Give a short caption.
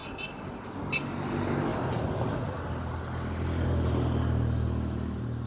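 Outdoor urban street noise: motor traffic rumbling, swelling and easing several times, with voices heard now and then.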